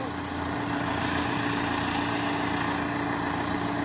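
Backhoe loader's diesel engine idling steadily with a constant hum.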